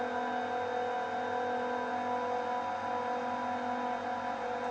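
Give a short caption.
Bank of industrial screw compressors running.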